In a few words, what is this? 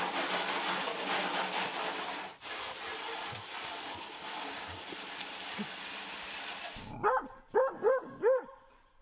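dog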